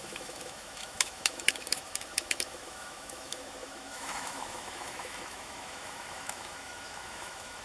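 Small wood campfire crackling, with a quick run of sharp pops from the burning logs.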